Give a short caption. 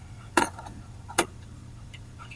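Scattered light clicks and taps of small plastic and metal parts being handled and fitted as the plastic housing of a vintage Mitsubishi hand-cranked pencil sharpener is put back together with a small coil spring and a screw.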